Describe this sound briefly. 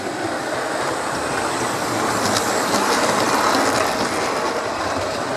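H0-scale model diesel locomotive running along the layout track with a coach in tow: a steady whir of the small motor and rolling wheels, with occasional clicks of the wheels on the rails.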